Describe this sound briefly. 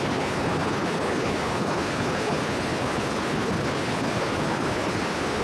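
Steady rush of fast-flowing water, an even hiss that does not change.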